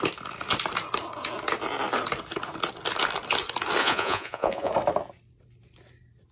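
Thin clear plastic bag crinkling and tearing as it is pulled off an action figure by hand, a dense run of crackles that stops about five seconds in.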